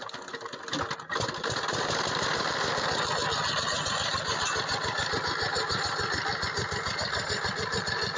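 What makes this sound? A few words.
tractor engine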